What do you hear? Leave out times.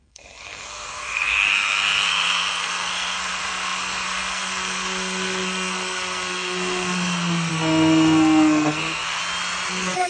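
Dremel rotary tool running at high speed, drilling holes in baked polymer clay pieces.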